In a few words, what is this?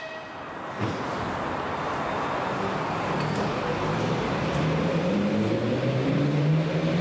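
electric train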